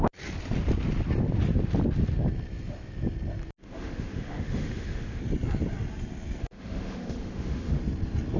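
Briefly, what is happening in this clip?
Wind buffeting the microphone: a loud, low, rushing rumble with no clear pitch, broken off abruptly several times.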